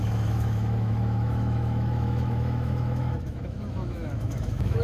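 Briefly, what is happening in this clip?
Auto-rickshaw engine heard from inside the open passenger cab while it drives, a steady low drone that eases off and picks up again a few times as the rickshaw slows and speeds up in traffic.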